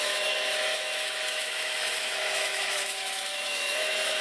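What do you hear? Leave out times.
BlitzWolf BW-AR182 cordless stick vacuum running on carpet with its floor brush, a steady motor whine of several tones over a rushing of air. The pitch wavers slightly now and then as the head is pushed back and forth.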